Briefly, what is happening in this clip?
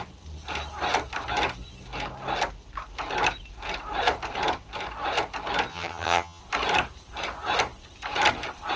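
Hand-cranked Chinese patcher leather sewing machine stitching leather as its handwheel is turned: a continuous run of mechanical clicks and clacks as the needle and shuttle cycle.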